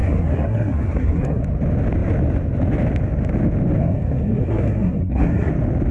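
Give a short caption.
Steady wind noise and low road rumble from a vehicle driving on a wet highway in heavy rain, with scattered sharp ticks of raindrops striking.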